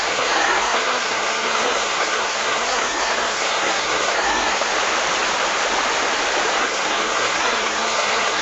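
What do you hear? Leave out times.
Shallow, clear river running over a stony riffle: a steady, even rush of flowing water.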